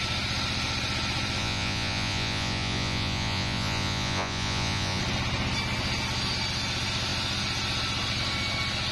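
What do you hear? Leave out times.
A 36-inch band sawmill running steadily while kapok (randu) logs are fed through the blade.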